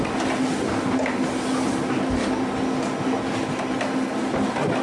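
Commodore VIC-20 keys clicking at an irregular pace as a username and password are typed in, over a steady hum.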